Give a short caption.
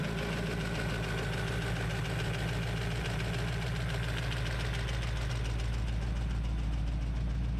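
Supercharged Ardun-headed Ford flathead V8 in a 1932 Ford roadster idling steadily, not yet warmed up.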